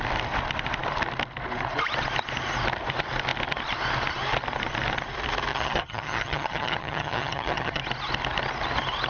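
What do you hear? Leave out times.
Onboard sound of a Team Associated radio-controlled short course buggy driving on a dirt track: motor and drivetrain whine rising and falling with the throttle over loud chassis rattle and tyre noise.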